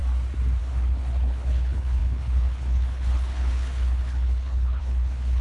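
Boat engine rumbling low and steady with an even throb, heard from on deck, over a faint hiss of water and wind. Faint voices carry in the background.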